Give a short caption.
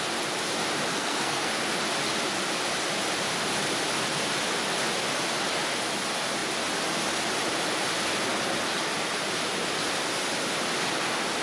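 Label scraper machine for plastic-bottle recycling running, a loud, steady rushing noise from the belt-driven drum churning its load.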